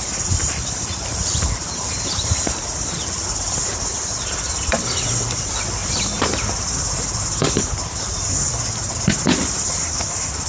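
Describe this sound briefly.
Insects chirping, a steady high shrill hum.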